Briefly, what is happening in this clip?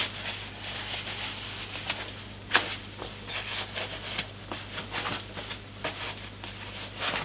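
Leather welding gauntlets being pulled on and worked over the sleeves of a leather welding jacket.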